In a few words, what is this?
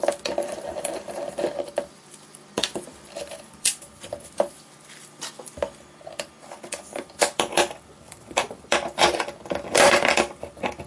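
ratchet wrench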